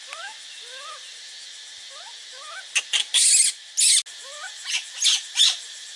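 Leafy tree canopy with a steady high insect drone and short rising chirps every second or so. Between about two and a half and five and a half seconds in come several loud rustling bursts of leaves and branches as a baby monkey moves in the tree, and one of them cuts off abruptly.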